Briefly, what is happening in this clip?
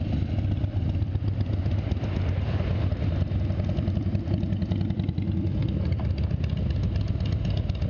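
A column of motorcycles, cruisers and sport bikes, riding past one after another, their engines running loud and steady.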